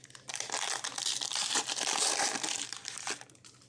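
Trading-card pack wrapper crinkling and crackling as it is handled and crumpled, for about three seconds.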